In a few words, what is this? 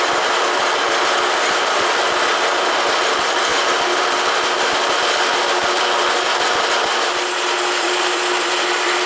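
hammer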